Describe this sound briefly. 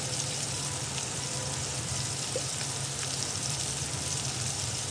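Pork belly frying in hot oil in a wok: a steady sizzling hiss, with a steady low hum underneath.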